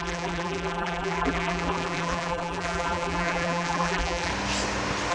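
Steady background rumble and hiss with a low, even hum, and a couple of faint ticks near the end.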